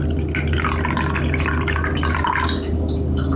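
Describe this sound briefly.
Water being poured in a thin trickle from a glass measuring cup into a plastic egg-dye cup, with light drips, as the dye cup is topped up with water.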